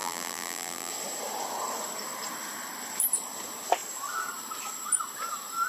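Newborn macaque infant crying in a run of short, wavering, high-pitched calls a little past the middle: a hungry baby calling to nurse.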